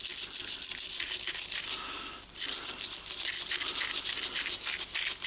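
Small wire brush scrubbed quickly back and forth over the corroded aluminium housing of a diesel injection pump, rasping off crusty aluminium oxide. Two bouts of fast strokes with a short break about two seconds in.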